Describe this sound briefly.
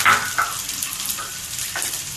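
Corn kernels sizzling as they go into hot oil in a non-stick frying pan, with a few scrapes and knocks of a wooden spatula and kernels against the pan.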